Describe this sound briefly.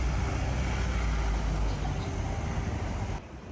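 City street traffic noise: a steady low rumble of buses and cars going by, with wind buffeting the microphone.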